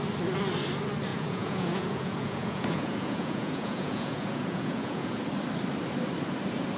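Honeybees buzzing at the entrance of their hive, a steady hum.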